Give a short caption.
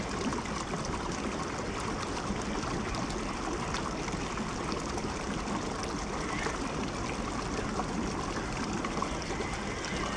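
Shallow stream water running steadily over rocks, a continuous even rush and trickle.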